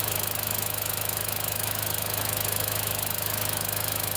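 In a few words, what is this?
lawn mower engine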